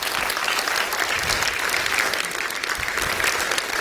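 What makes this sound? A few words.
applause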